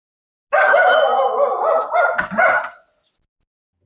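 A dog whining: a run of high, wavering cries lasting about two seconds, starting just under a second in.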